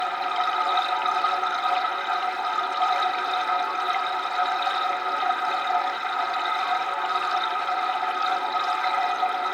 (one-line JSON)
{"title": "Berlin Buch, former trickle fields / Rieselfelder - water station, overflow", "date": "2021-10-02 14:34:00", "description": "Berlin Buch, former trickle fields / Rieselfelder, where for more than a century the waste water of the city was spread out into the landscape. During the last 20 year, water management and renaturation of formerly straightened ditches has been established, in order to keep water available to the vegetation in the area, feed swamps and moores and clean the still polluted water. Contact Mic recording of the water flow.\n(Sony PCM D50, DIY contact mics)", "latitude": "52.67", "longitude": "13.47", "altitude": "57", "timezone": "Europe/Berlin"}